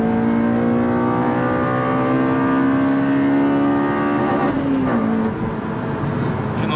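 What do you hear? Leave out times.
Honda Civic Si's four-cylinder i-VTEC engine, heard from inside the cabin, pulling at full throttle in third gear with VTEC engaged, its pitch climbing steadily.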